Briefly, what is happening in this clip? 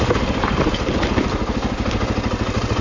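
Off-road vehicle engine running steadily at low, light-load revs on a downhill trail.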